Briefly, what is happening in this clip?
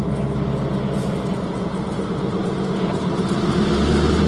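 Union Pacific diesel-electric locomotives' engines running as the locomotives move slowly forward.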